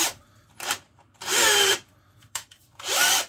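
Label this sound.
cordless drill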